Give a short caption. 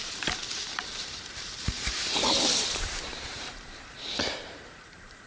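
Rustling in tall grass and handling noise as a caught pike is picked up by hand, with a few sharp clicks.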